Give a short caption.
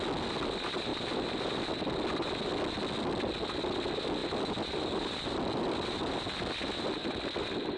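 Hurricane-force wind buffeting a trail camera's microphone, mixed with heavy rain.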